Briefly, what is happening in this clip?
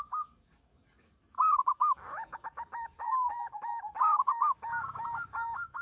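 Zebra dove (perkutut) cooing: phrase after phrase of quick, stuttering rolled notes, with a few brief pauses between songs.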